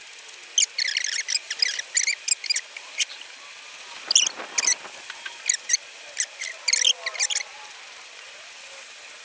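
Aerosol spray-paint can being used on a steel bracket: a quick run of short, high clicks and hisses about half a second in, then scattered short bursts, stopping near the end.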